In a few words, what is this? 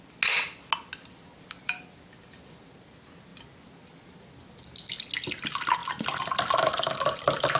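drink can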